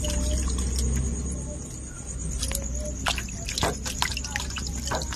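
New potatoes being washed by hand in water in a steel bowl: splashing and dripping, with a run of small sharp splashes and knocks from about halfway in. A steady high thin tone sits behind it.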